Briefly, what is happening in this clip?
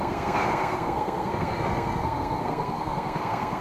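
Small wooden fishing boat's engine running steadily under way, with water rushing along the hull and wind on the microphone.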